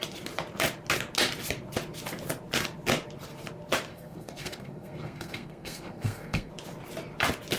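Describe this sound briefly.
Anna K Tarot deck (indie edition) being hand-shuffled.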